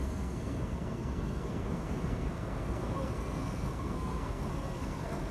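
New York City subway train running past a station platform: a loud, steady rumble and rail noise, with a faint whine that slides slightly lower in the second half.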